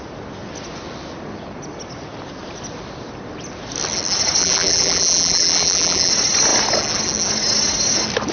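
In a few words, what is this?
fishing reel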